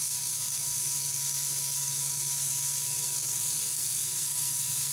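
Raw hamburger patties sizzling on the hot grill plate of a Power Smokeless Grill, a steady hiss, with the grill's fan humming underneath.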